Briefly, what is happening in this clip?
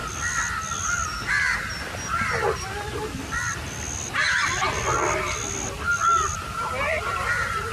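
Scattered short animal calls with pitch that bends up and down.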